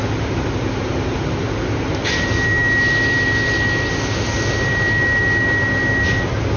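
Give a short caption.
EG2Tv Ivolga electric train running, a steady low rumble heard from inside the carriage.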